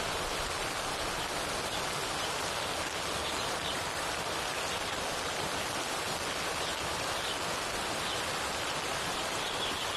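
Steady rain, an even hiss, with a few faint high ticks here and there.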